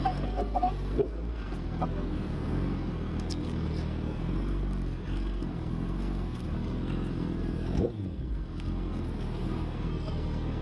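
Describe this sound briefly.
Sport motorcycle's engine running steadily at low speed under the rider.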